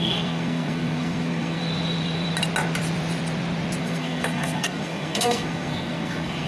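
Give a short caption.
Steady low hum, with a handful of short, sharp clinks and taps of steel kitchenware scattered through it.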